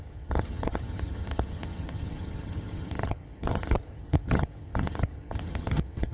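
Irregular sharp clicks and knocks over a faint steady hum. They thin out to a quiet stretch about a second in, then come thick and fast again for the second half.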